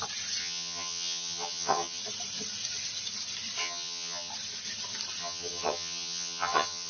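Pork chunks, sliced onion and potato sizzling in a nonstick frying pan as they are sautéed, with a plastic spatula scraping and tapping the pan now and then, the sharpest tap about one and a half seconds in and a few more near the end.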